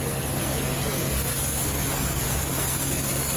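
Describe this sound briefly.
Pressure-washer lance spraying snow foam onto a car's bodywork: a steady, unbroken hiss of spray over a constant low hum.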